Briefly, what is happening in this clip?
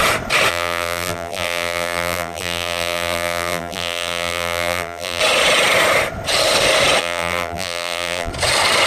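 Turning chisel scraping and cutting into a spinning wooden workpiece on a wood lathe, a steady rasping cut broken by short breaks.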